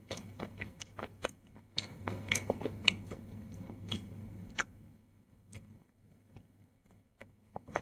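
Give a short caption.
A person eating tandoori chicken close to a clip-on microphone.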